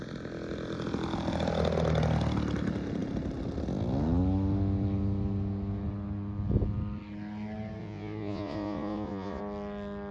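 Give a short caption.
Gas-powered radio-controlled model airplane's engine and propeller making several loud fly-bys, the pitch rising as it closes in and dropping away as it passes.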